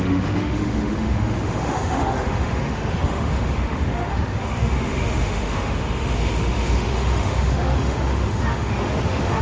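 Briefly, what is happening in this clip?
City street ambience: a steady rumble of road traffic with snatches of passers-by talking.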